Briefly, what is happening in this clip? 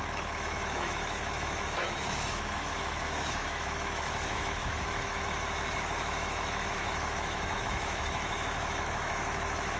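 1995 Peterbilt grapple truck's diesel engine running steadily while the hydraulic knuckle-boom loader swings the grapple, with three sharp knocks from the moving boom.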